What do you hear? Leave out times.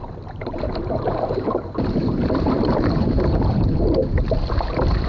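Water sloshing and splashing against the hull of a moving kayak, in irregular splashes over a steady wash.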